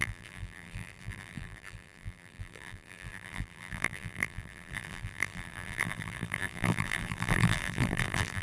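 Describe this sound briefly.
2011 Canyon Nerve AM 7 full-suspension mountain bike clattering down a rough dirt trail.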